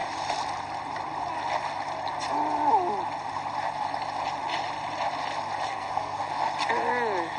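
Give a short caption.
A shoal of fish splashing and churning at the river surface as they take thrown fish food, over a steady wash of ambient noise.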